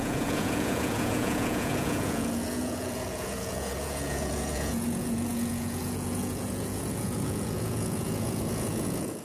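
Steady vehicle engine rumble mixed with a loud wash of road or wind noise, as heard from inside a moving vehicle. The low hum changes about five seconds in.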